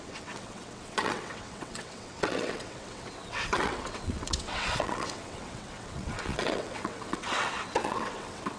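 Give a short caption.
Tennis balls struck by rackets and bouncing on the court during play.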